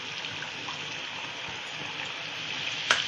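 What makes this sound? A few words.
plastic sheet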